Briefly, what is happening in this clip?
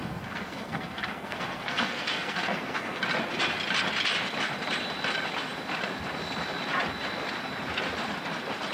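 Narrow-gauge railroad cars rolling along the track while the train backs up, their wheels clicking and clattering over the rail joints.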